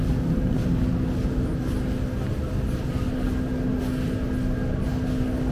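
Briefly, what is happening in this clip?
Steady low hum of a running motor, with a few held tones over a low rumble.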